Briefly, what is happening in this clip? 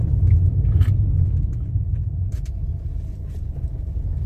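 Steady low rumble of a car's engine and tyres on the road, heard from inside the cabin while driving, with a few light clicks and rattles.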